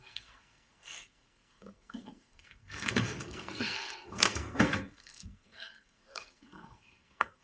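A display counter's drawer sliding open on its runners, with a stretch of rubbing and rolling noise and a few sharp knocks of the drawer and cabinet.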